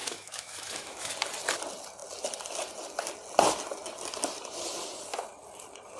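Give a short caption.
Plastic courier mailer bag crinkling and rustling as it is handled and opened by hand, with frequent sharp crackles.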